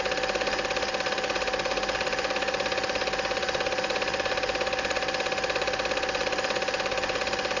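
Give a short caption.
Film projector running: a steady mechanical clatter from the film-advance mechanism, with a constant whining tone over it.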